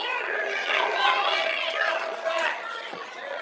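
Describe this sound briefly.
Many overlapping voices of a small crowd of fight spectators shouting and calling out, with no single voice standing clear. Several drawn-out shouts rise above the chatter.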